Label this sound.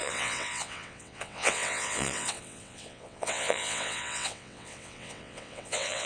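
electric screwdriver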